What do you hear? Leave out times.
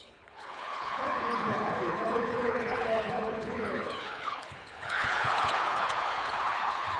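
Basketball game sound in a large hall: a ball bouncing on the hardwood court with short knocks throughout, under a wash of indistinct crowd and player voices. The loudness jumps up and down abruptly several times.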